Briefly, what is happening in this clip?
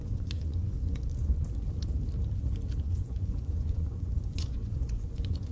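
Wood logs burning in a fireplace.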